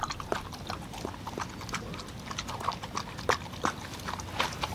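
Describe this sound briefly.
A dog eating ground raw meat from a stainless steel bowl: wet chewing, smacking and lapping with many small clicks throughout.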